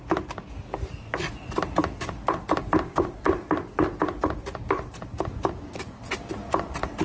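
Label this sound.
knife chopping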